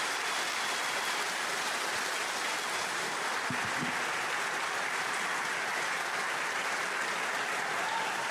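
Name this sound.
applause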